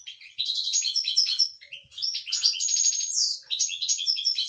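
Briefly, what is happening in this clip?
European goldfinch singing in quick bursts of high twittering notes, with short pauses between phrases.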